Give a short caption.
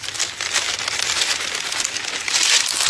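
Parchment paper crinkling and rustling in irregular bursts as it is lifted, tilted and shaken to spread loose glitter across it.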